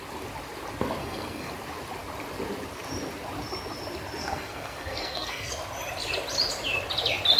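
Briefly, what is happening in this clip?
A shallow stream trickling faintly and steadily over stones.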